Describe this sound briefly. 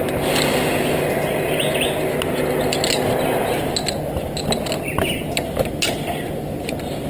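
Scattered metal clicks and clinks of zipline hardware, the trolley and carabiners being handled and clipped onto the steel cable, over a steady low hum.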